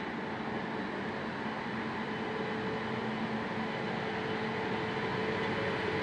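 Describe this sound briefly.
A WAP-7 electric locomotive pulls out and rolls slowly past, with a steady electric hum over the rolling noise.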